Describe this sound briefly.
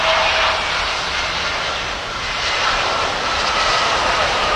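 Twin-engine jet airliner, an Airbus A320-family plane, running its jet engines near the runway.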